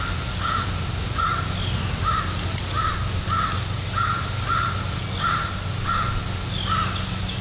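A crow cawing over and over, about a caw and a half a second, with a short pause near the end.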